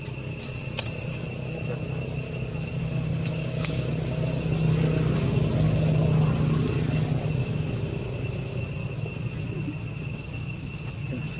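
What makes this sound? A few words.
insects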